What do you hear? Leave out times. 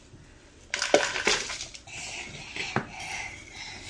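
Hand trowel scooping and scraping through loose potting mix in a plastic tub and tipping it into a plastic cup.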